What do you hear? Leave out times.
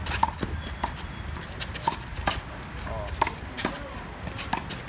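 Handball rally: a rubber handball is struck by the players' hands and slaps off the concrete wall and court.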